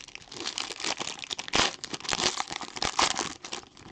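Foil wrapper of a 2017 Topps Tier One baseball card pack being torn open and crinkled by hand. It is a dense run of quick crackles, and the sharpest crackle comes a little under two seconds in.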